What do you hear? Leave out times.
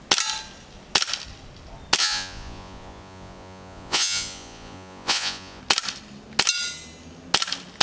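CO2 gas-blowback airsoft Desert Eagle firing about fifteen single shots, each a sharp crack, several with a short metallic ring.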